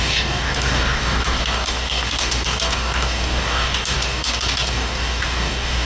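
Computer keyboard typing: a run of quick keystrokes in two bursts, the first about one to two and a half seconds in, the second about three and a half to four and a half seconds in, as a date and a salary figure are keyed into form fields.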